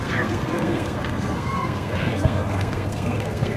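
Distant, indistinct shouts and chatter of players and sideline spectators at an outdoor soccer game, over a steady low rumble.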